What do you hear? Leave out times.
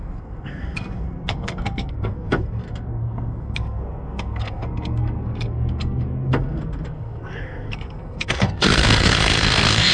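Cordless drill with a socket spinning loosened lug nuts off a car wheel.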